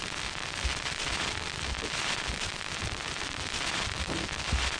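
Soft footsteps, about two a second, under a steady crackling hiss full of small clicks.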